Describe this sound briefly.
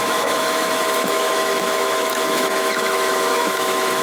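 Small clicks and rustles of a needle, thread and plastic cap strap being handled while hand-sewing.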